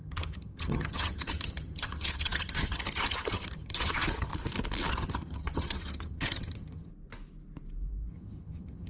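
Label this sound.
foil wrapper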